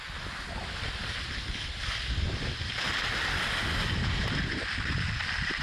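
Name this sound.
wind noise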